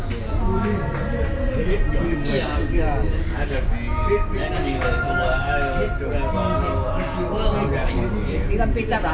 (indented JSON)
{
  "title": "Liyu (Carp) Mountain Park, Taitung - in the Park",
  "date": "2014-01-16 10:52:00",
  "description": "Dialogue among the elderly, Singing sound, Old man playing chess, Binaural recordings, Zoom H4n+ Soundman OKM II ( SoundMap2014016 -6)",
  "latitude": "22.75",
  "longitude": "121.14",
  "timezone": "Asia/Taipei"
}